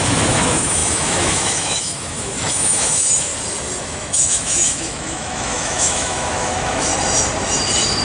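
Freight train of autorack cars rolling past, a steady rumble of wheels on rail with high-pitched wheel squeal over it. The sound shifts abruptly about halfway through.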